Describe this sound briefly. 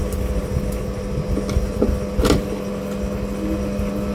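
Scattered light clicks and taps of a screwdriver and hands working on a TV mainboard in its metal chassis.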